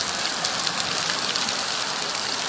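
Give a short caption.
Heavy rain pouring down on a flooded dirt street: a steady hiss of drops falling into standing water.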